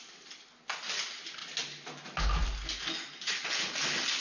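Work noise as parts and tools are handled: scattered clicks, taps and rustling, with one heavy low thump about two seconds in.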